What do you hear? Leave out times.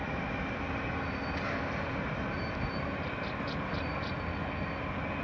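The movable dam's gate-hoist car runs along its rails on the bridge, a steady mechanical rumble and hum with scattered faint metallic squeaks and ticks.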